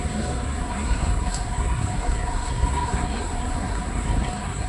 大安森林公園, 大安區, Taiwan - in the Park
in the Park, Traffic Sound